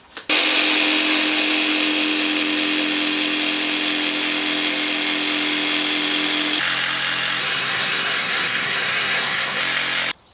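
DeWalt 18V cordless jigsaw cutting through 12 mm MDF board, the motor and blade running steadily from a sudden start. Its pitch shifts about six and a half seconds in, and it stops abruptly near the end.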